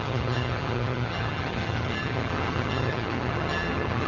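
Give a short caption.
EMD FL9 diesel-electric locomotive pulling slowly past with its train: a steady deep engine rumble under the locomotive bell ringing at an even pace.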